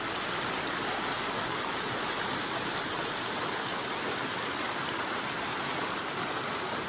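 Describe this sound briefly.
Whitewater rushing over rocks in a stream.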